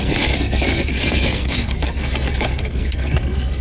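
Paper takeout bag and food containers rustling and crinkling as they are rummaged through, with one sharper click about three seconds in. A steady low hum of the car cabin runs underneath.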